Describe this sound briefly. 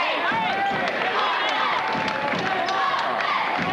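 Live sound of a high school basketball game in a gym: a basketball being dribbled on the hardwood floor, many short high squeaks, and the voices of players and the crowd.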